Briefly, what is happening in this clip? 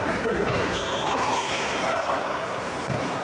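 Excited wordless shouting and whooping over a noisy hubbub.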